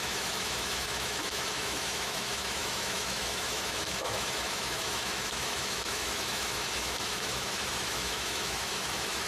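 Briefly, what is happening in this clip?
Cabbage, carrot and green onion sizzling steadily in a hot stainless pan as they are stir-fried with tongs, with a few sharp clicks of the tongs against the pan.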